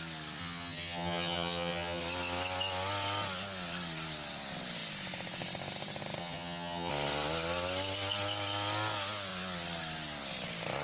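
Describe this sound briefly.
Backpack rice harvester's small engine, revved up and eased back over and over as it cuts rice stalks.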